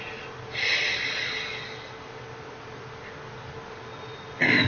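A person's breath near the microphone: a soft exhale about a second in, then a short, sharp, louder breath noise near the end, over a faint steady hum.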